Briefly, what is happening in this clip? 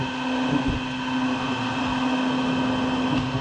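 Vacuum motor running steadily with a constant droning hum, pulling air through a corrugated hose set at a bald-faced hornet nest to suck up the hornets. Light ticks come through now and then over the hum.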